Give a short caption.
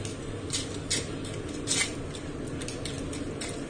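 A metal spoon scraping and pressing wet garlic-chilli paste in a small steel strainer: irregular light clinks and scrapes of metal on metal, with a soft wet squish.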